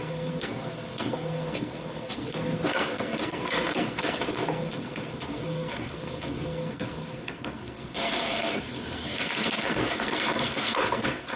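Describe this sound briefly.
Inkjet printer printing a page: a steady mechanical whir as the print head works across the paper.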